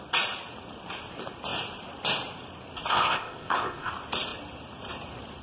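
Footsteps of a person walking at a steady pace, about three steps every two seconds, the two loudest a little past halfway.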